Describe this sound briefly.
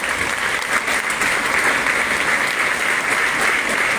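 Audience applauding.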